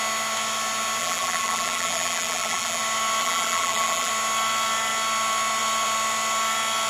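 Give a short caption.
Craft heat tool running continuously, a steady motor whine with a constant high hum, blowing hot air onto cardstock petals to curl them.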